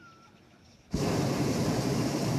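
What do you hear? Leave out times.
Hot-air balloon's propane burner firing in two long blasts, each cutting in suddenly.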